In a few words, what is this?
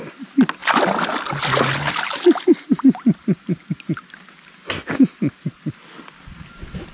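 water splash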